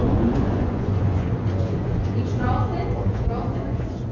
st. gallen (CH), main station, pedestrian subway - st. gallen (CH), main station, pedestrian underpass
recorded june 16, 2008. - project: "hasenbrot - a private sound diary"
Saint Gallen, Switzerland